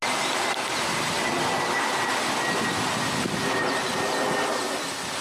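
Steady rumble of passing vehicles, with a thin steady high whine above it.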